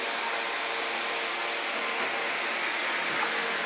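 Steady whirring hum of a refrigeration fan unit, with a faint tick about three and a half seconds in.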